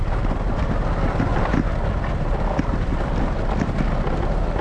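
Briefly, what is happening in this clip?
Small motorbike engine running steadily as it rides along a rough grass track, with wind on the microphone and a few sharp knocks from the bumpy ground.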